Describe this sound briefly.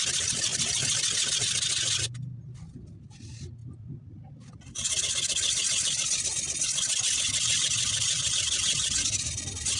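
Steel blade of a Pirge bullnose knife being stroked rapidly back and forth on a wet whetstone of roughly 1000 grit, a steady rasping scrape.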